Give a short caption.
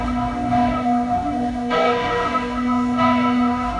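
Several church bells swinging and pealing continuously, their strikes overlapping and renewing a steady ringing hum.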